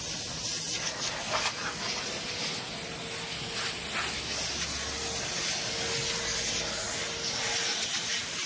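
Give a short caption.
Self-service car-wash vacuum hose sucking air at its nozzle as it is worked over a car's rear seat and floor: a steady, loud hiss.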